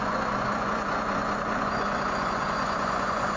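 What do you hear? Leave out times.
Karosa B961 articulated city bus with its diesel engine running behind the stop.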